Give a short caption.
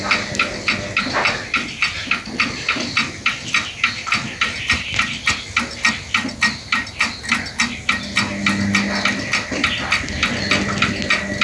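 Grandfather clock's brass movement ticking: the escapement gives a steady, even train of sharp ticks.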